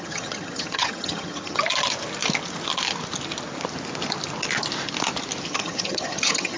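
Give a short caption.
Spaniel chewing and biting on a piece of raw chicken, with irregular sharp crunches.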